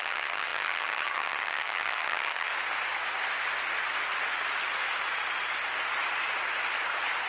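A theatre audience applauding steadily, a dense even clapping, with a faint steady low hum underneath.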